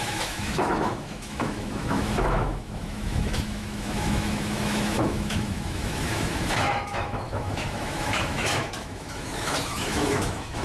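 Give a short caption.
Sawmill band saw line running.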